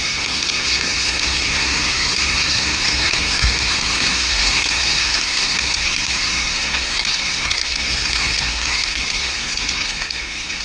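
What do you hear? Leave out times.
Kart driving at speed on a wet track, heard from a camera mounted on it: a steady crackling hiss of spray and rain hitting the camera, with wind rumble and the kart's engine faint beneath.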